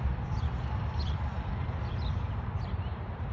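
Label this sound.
bird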